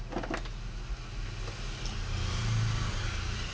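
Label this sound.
motor vehicle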